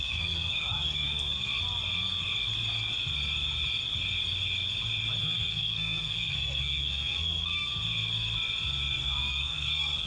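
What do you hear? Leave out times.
Steady, high, finely pulsing chorus of calling insects at dusk.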